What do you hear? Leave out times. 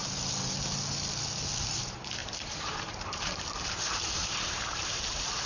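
Garden hose spray nozzle jetting water onto a wet concrete floor.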